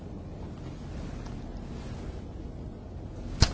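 A pause in a man's speech: steady low background hiss, with one short sharp click near the end.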